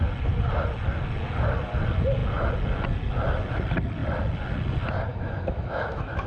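Wind rushing over a handlebar-mounted camera's microphone and road rumble from a road bike ridden at racing speed, a steady low noise throughout.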